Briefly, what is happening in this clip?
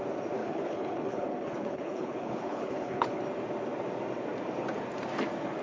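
Vehicle running slowly along a dirt track, heard from inside the cab: a steady engine hum with tyre and road noise.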